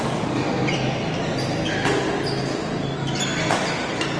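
Badminton rally: several sharp racket hits on a shuttlecock, roughly one a second, over the steady background noise of a busy sports hall.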